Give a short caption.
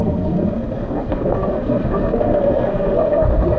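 Muffled underwater noise picked up by a camera held beneath the lake surface.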